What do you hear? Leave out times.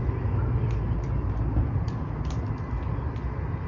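A road vehicle passing by.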